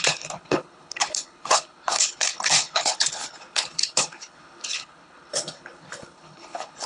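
Scissors cutting through a thin plastic bottle, the plastic crackling and snapping with each cut. The snips come thick and fast for the first four seconds, then thin out to a few scattered crinkles.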